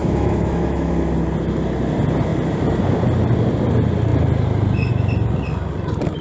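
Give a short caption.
Motor scooter engine running steadily while riding, with wind and road noise.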